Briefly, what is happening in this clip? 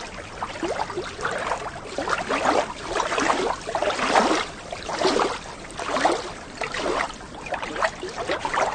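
Small waves of a glacial meltwater lagoon lapping and splashing irregularly against the shore.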